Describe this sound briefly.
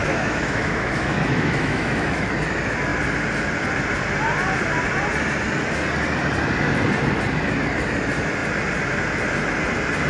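Vertical wind tunnel for indoor skydiving running at flying speed: a loud, steady rush of air.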